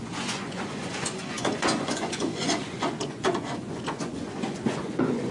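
Scattered faint clicks and taps of screwdrivers, screws and parts against open metal desktop computer cases as they are assembled, with one sharper click about one and a half seconds in.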